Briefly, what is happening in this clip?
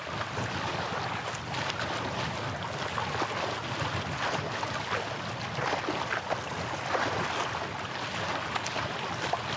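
Small waves washing steadily against the shore, with wind.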